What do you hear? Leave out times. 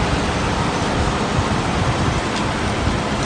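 A police SUV's engine running as it pulls away and drives off across a parking lot, over steady outdoor background noise.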